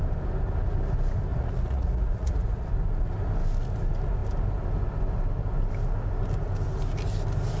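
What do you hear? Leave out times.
Inside a car's cabin, a steady low rumble of engine and road noise as the car drives slowly.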